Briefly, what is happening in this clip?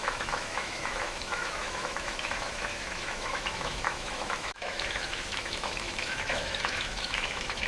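Cut okra crackling and sizzling as it fries in plenty of hot oil in a steel karahi, while a wire skimmer scoops the pieces out.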